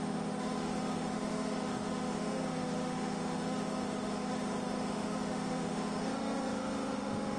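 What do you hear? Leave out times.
DJI Phantom 2 quadcopter's motors and propellers droning steadily, heard from the camera on board.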